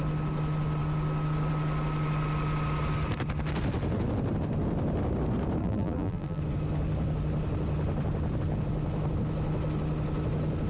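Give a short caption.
Bell 47 helicopter in flight heard from on board: its piston engine and rotor make a loud, steady drone.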